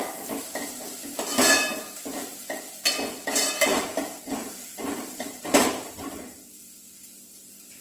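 Steel spoon stirring and scraping chopped onions, ginger and garlic frying in oil in a metal pot, with irregular clinks against the pot and sizzling. The stirring stops about two-thirds of the way through, leaving only a faint steady hiss of the frying.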